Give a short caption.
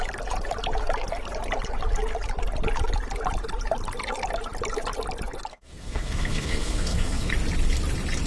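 Running, trickling water full of small crackles and clicks, starting abruptly out of silence.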